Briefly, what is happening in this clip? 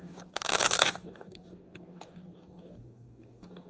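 Hands handling and opening product packaging: paper and plastic rustling, tearing and crinkling in short bursts, with sharp snaps and clicks in between.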